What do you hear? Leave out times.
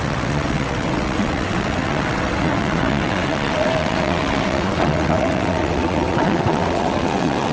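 Heritage electric trams running past on street track.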